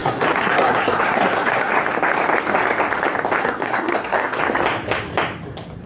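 An audience applauding a speaker's introduction, starting right away and dying away near the end.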